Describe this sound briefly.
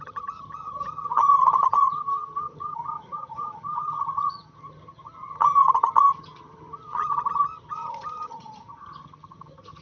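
Zebra dove (perkutut) cooing.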